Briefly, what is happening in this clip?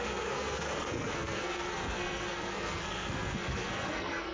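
Jeep Gladiator rock crawling: its engine running steadily at low revs as it creeps over boulders.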